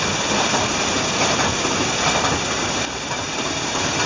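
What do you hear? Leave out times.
A 1796 water-powered up-and-down frame saw cutting a pine log.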